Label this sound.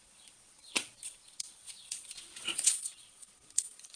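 handling noise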